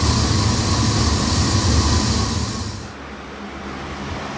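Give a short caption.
The firebox of a firewood kiln burning with a loud, steady rushing noise.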